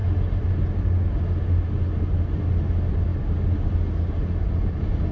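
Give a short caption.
Steady low rumble of a moving car heard from inside its cabin: engine and tyre-on-road noise while cruising along a paved highway.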